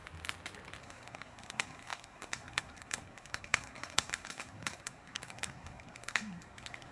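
Irregular soft crackles and clicks. A faint steady low hum comes in about five seconds in.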